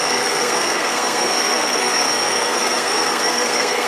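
Steady chorus of night insects, high and unbroken, over a constant hiss, with no firework bangs.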